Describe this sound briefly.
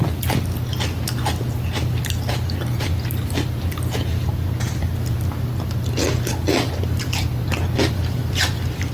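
Close-miked eating of a seafood boil: wet chewing and mouth clicks.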